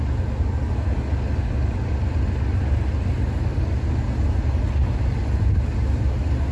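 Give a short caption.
Class 37 diesel locomotive's English Electric V12 engine idling: a steady low rumble, with people talking on the platform.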